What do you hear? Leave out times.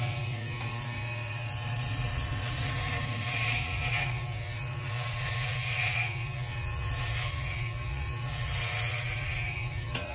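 Electric hair clippers buzzing steadily while shaving hair close to the scalp, the cutting noise swelling with each pass through the hair.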